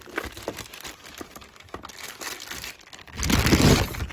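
Clear plastic bag crinkling and rustling as it is pulled open by hand, with a louder rustle close to the microphone for most of a second near the end.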